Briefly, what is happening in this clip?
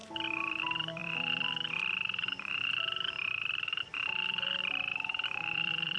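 Frog croaking.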